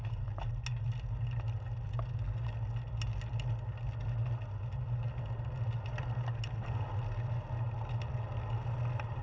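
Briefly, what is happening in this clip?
Wind rushing over a handlebar-mounted GoPro Hero 4 on a moving bicycle, with tyre and road rumble.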